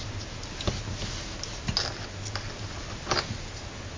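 A few faint, scattered clicks and taps of a small plastic gadget, a multifunction arc lighter and flashlight, being handled in the hands.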